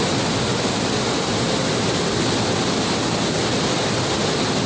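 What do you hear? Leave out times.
Steady, loud rush of a waterfall.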